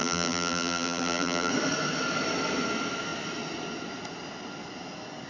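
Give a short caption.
Class 717 Desiro City electric multiple unit running past and away, its electric traction drive giving a whine of several high, steady tones over the rumble of the wheels.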